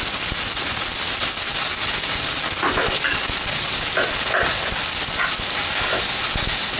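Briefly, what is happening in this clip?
Sliced red onion and garlic frying in oil in a pan, a steady sizzle.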